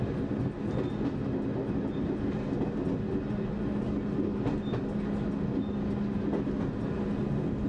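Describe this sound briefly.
Class 101 diesel multiple unit running along the line, heard from inside the driving cab: the underfloor diesel engines give a steady drone, with light clicks from the wheels over the rail joints.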